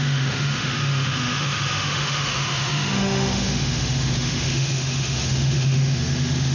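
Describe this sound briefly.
Supercharged LY6 6.0 L V8 with an LSA roots blower, in a Chevy Colorado on a chassis dyno, running on 87-octane fuel. It holds a steady speed.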